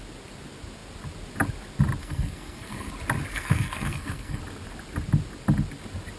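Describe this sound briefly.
Double-bladed kayak paddle dipping into the water stroke after stroke, with splashing and small knocks against the kayak.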